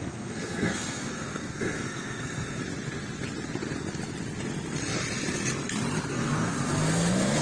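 Trials motorcycle engines running at low revs, then near the end one bike close by revs up, its pitch rising as it gets louder.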